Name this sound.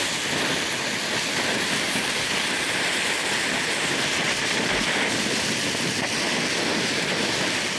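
firework fountain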